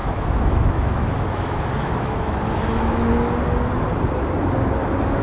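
Distant AH-64 Apache helicopters flying down a valley: a low rotor rumble with faint steady engine tones, mixed with wind buffeting the microphone.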